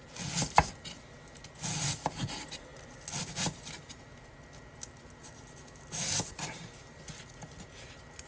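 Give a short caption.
Chef's knife slicing a peeled onion into rings on a wooden cutting board: crisp cuts through the onion, each ending in a knock of the blade on the wood, in irregular runs of several strokes with short pauses between.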